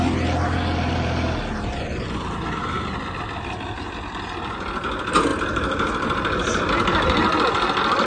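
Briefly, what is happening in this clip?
A 2002 Massey Ferguson 1035 tractor's three-cylinder diesel engine running under load as it pulls a sand-laden trailer up a sandy slope, its drone swelling and easing.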